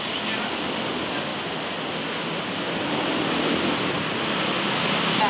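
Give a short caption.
Street traffic noise, an even wash of passing vehicles, fading in after a moment of silence and growing steadily louder.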